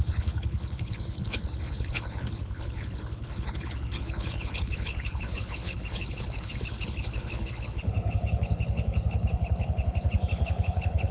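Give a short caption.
A small motorcycle engine running steadily.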